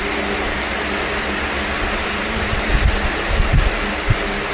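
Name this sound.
background noise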